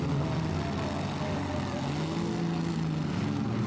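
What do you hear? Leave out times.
Several small demolition-derby cars' engines revving, their pitch rising and falling over one another as they drive and ram around the dirt arena, over a steady din.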